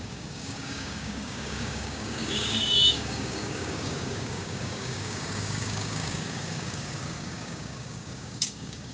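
Steady rumble of passing road traffic, with a brief high-pitched tone about two and a half seconds in and a sharp click near the end.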